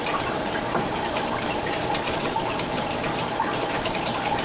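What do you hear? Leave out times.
Steady hiss and hum of a running home aquarium.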